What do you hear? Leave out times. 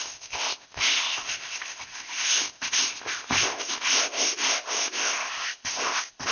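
A stiff-bristled brush scrubbing dry dirt and debris off the leather of a Dr. Martens oxford shoe in quick, repeated strokes.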